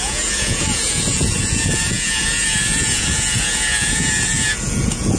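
Machinery running steadily, with irregular low rumbling and a faint wavering whine over it.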